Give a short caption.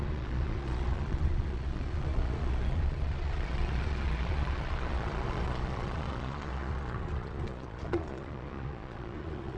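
City road traffic heard from a moving bicycle.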